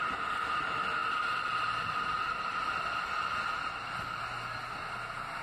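New York City Subway R179 train pulling into the station and slowing, the cars rumbling past with a steady high whine over them. The sound eases off a little about two-thirds of the way in as the train slows, and a low hum comes in.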